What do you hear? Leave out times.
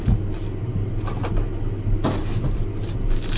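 Cardboard trading-card box handled and packs pulled out of it, with scattered taps and clicks.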